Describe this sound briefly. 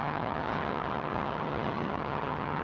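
Steady road traffic noise from cars passing on a bridge roadway.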